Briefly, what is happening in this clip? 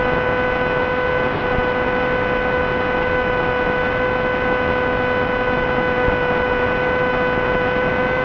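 A steady electrical hum with a row of even overtones over a constant hiss, unchanging throughout.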